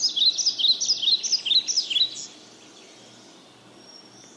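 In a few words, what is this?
songbird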